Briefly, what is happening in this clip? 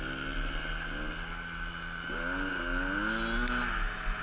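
Two dirt bike engines, one of them a small Honda 70 four-stroke, running at low speed and repeatedly revving up and dropping back as the throttles open and close. A few sharp clicks sound along the way.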